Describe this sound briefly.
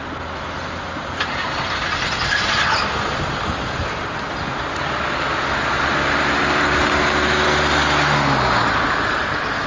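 Diesel bus engines and road traffic.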